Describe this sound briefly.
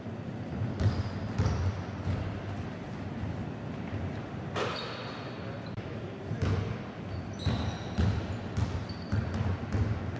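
Basketball bouncing on a wooden gym floor, repeated sharp thuds during dribbling and play, echoing in a large hall, with short high squeaks of sneakers on the court.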